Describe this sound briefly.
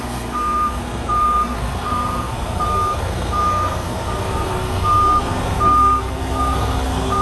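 A truck's reversing alarm beeping at regular intervals on one steady pitch, over the low rumble of the truck's engine.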